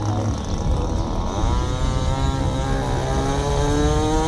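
Small model-airplane engine driving a propeller: it runs roughly, then from about one and a half seconds in it revs up, its pitch climbing steadily.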